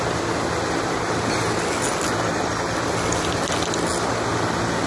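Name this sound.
fishing reel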